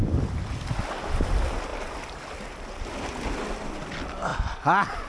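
Wind buffeting the microphone over sea waves washing against the rocks of a breakwater. Near the end a rapid string of short pitched calls begins, about four a second.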